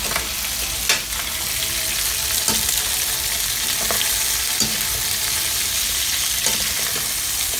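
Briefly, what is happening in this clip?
Pork and string beans sizzling as they stir-fry in a steel wok, with a steady hiss, while a metal ladle stirs them and now and then clanks sharply against the pan.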